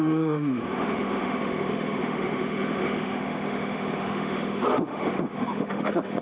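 Yamaha R1's inline-four engine running at a steady low idle under traffic noise while the bike creeps along in stop-and-go traffic. A strong held pitched tone at the start drops in pitch and fades about half a second in, and a few short sharp sounds come near the end.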